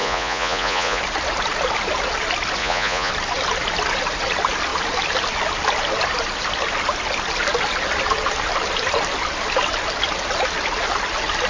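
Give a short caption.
Calm river water flowing steadily, an even, unbroken rush of water with no single splash standing out.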